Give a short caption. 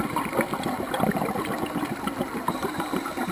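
A scuba diver breathing through a regulator.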